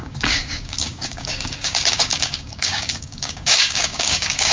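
Trading cards being handled and sorted on a playmat: quick papery flicks and slides of card stock, with a louder rustle a little under four seconds in.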